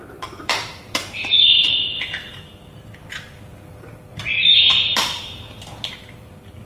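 Sharp taps of a knife blade cracking eggshells over a bowl, a few clicks in all, with two bird calls of about a second each, one about two seconds in and the louder one about five seconds in.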